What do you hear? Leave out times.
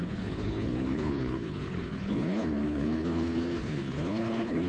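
Motocross dirt bike engine heard from on board the bike, revving up and easing off again and again, its pitch climbing and falling as the rider works the throttle and gears around the track.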